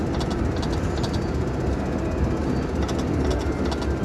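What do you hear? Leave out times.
Steady casino-floor din: a low rumble of machines and crowd noise, with faint scattered clicks as the slot machine's reels spin through free games.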